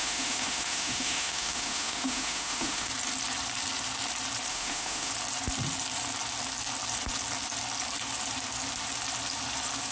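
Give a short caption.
Chopped onion, tomato, ginger and garlic frying in butter in a pan, sizzling steadily. Scattered sharp clicks and scrapes come through as the mix is stirred with the tomato paste.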